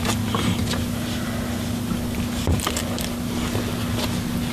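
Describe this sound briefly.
Light, scattered taps and clicks of small items being handled on a tabletop.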